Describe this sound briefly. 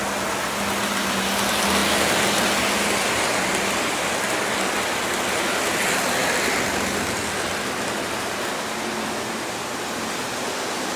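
Lionel O gauge model train running on its track.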